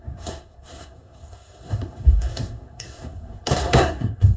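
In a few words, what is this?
handling noise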